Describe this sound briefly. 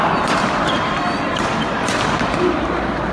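Badminton rackets striking a shuttlecock in a fast men's doubles rally.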